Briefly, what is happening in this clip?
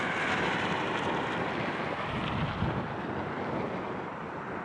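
Jet airliner engines heard from the ground as a plane passes: a continuous rushing engine noise with whining tones that slowly rise and fall.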